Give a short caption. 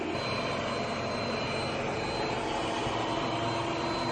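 Yeedi Vac 2 Pro robot vacuum running on a hardwood floor: a steady whirring hiss from its suction fan and brushes.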